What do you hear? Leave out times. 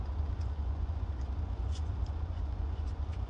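Steady low rumble of an idling truck engine heard inside the cab.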